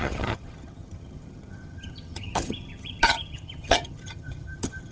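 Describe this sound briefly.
Slingshot stones striking empty tin cans on a wooden fence rail, a scattered series of sharp clinks and knocks as the cans are hit and knocked off. Birds chirp faintly in the background.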